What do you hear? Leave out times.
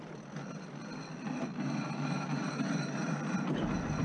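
Corsair F-27 trimaran sailing fast through a jibe.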